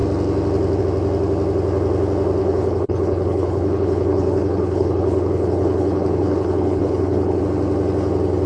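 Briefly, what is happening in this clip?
2022 Ford Mustang Shelby's V8 cold-starting: a brief crank.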